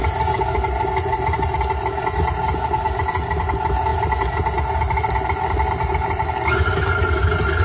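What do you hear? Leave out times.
KitchenAid stand mixer running steadily, its paddle beating softened butter and brown sugar in a steel bowl.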